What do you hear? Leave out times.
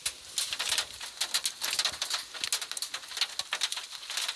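Hail falling: a dense, irregular patter of hailstones striking the ground and nearby surfaces.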